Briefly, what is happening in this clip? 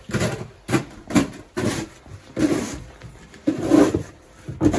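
Snow shovels scraping and dragging over snow-covered steps and pavement in a quick, irregular series of rasping strokes.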